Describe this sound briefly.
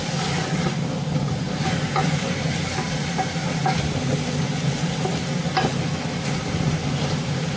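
Chicken pieces sizzling in a little oil in a stainless steel pot while being stirred with a wooden spoon.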